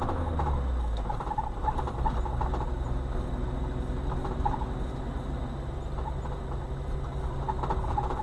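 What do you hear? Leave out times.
Car interior noise recorded by a dashcam while driving: steady engine hum and tyre rumble on the road, with scattered short squeaks and rattles from the cabin.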